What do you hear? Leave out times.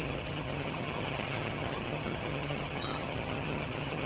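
Interior running noise of a Series N700 Shinkansen at speed in a tunnel: a steady, loud rumble and rush of wheels, track and air.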